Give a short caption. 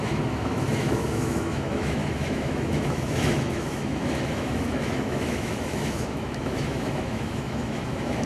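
Semboku Rapid Railway 7020-series electric train running at speed, heard from inside the leading car: a steady rumble of wheels on rail with a few clicks.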